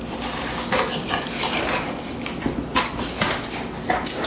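A dog scrabbling about on a fabric couch while playing with a chew toy: a quick, irregular run of scratching and scuffling sounds.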